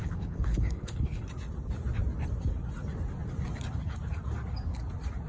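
A Dalmatian and a Miniature Pinscher play-wrestling, their paws scuffling on dry dirt as scattered soft clicks over a steady low rumble.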